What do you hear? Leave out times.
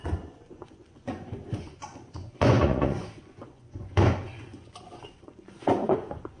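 Kitchen clatter: dishes and utensils clinking and being handled.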